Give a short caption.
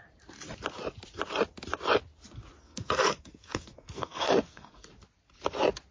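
Hand food-preparation sounds.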